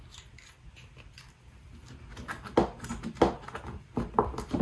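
Handling noises of a plastic gun case and its contents: faint plastic clicks as a grease tube is capped, then from about halfway a run of louder clicks, knocks and plastic rustling as the tube is set into the foam-lined case beside the bagged pistol.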